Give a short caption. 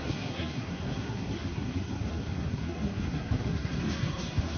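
BNSF intermodal freight train's double-stack container cars and trailer flatcars rolling past: a steady rumble of wheels on rail.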